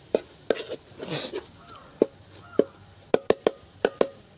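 A wooden spoon stirring thick masala in an aluminium pot: a series of sharp knocks against the pot, with three in quick succession past the middle, and a brief scrape about a second in.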